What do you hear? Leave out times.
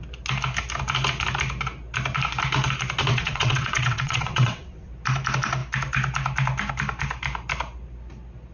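Ajazz mechanical keyboard with blue switches being typed on quickly.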